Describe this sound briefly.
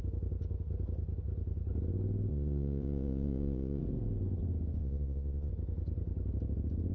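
Side-by-side UTV engine driving along a dirt trail, its pitch rising and falling several times as the throttle is worked, with steadier stretches between.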